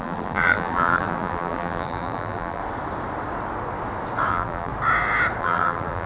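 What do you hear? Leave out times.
A bird calling in short calls.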